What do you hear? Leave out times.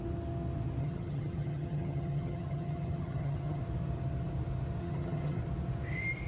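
MTR East Rail Line R-Train electric multiple unit running, heard from inside the car.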